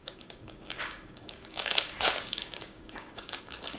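Shiny foil blind-bag packet crinkling and crackling as hands handle it and work it open, in irregular crackles that are loudest about two seconds in.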